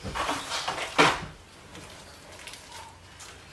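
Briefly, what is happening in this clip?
Rustling and clicks as a large dog climbs up onto a cloth-covered sofa.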